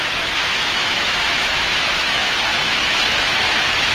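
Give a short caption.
Heavy rain pouring down in a sudden downpour, a dense steady hiss of rain on wet pavement.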